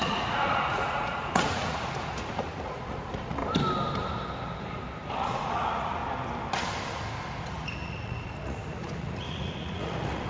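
Badminton rally: rackets striking a shuttlecock in sharp cracks every couple of seconds, about four strong hits, with short squeaks of court shoes between them.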